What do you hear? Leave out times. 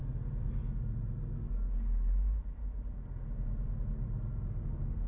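Scania R440 truck's six-cylinder diesel engine running steadily on the move, a continuous low rumble.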